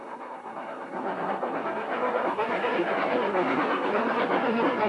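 Hunslet 0-6-0 saddle-tank steam locomotive climbing a grade with a train of coal wagons, its working and the clatter of the wagons growing steadily louder as it approaches.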